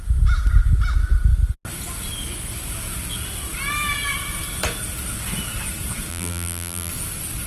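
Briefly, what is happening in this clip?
Outdoor ambience with repeated short bird calls scattered through the first two-thirds, over a low rumble on the microphone that grows loudest just before a sudden cut. After the cut, a steady high drone runs under a few quick chirping calls.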